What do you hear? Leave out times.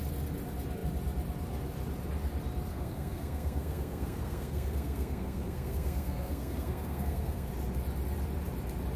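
Low, steady rumble of a Staten Island ferry's engines and machinery running while the boat sits at the dock, with a faint steady hum above it.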